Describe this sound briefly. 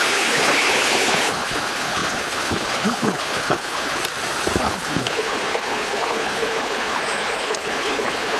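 A mountain stream running over rocks, a steady rush of water.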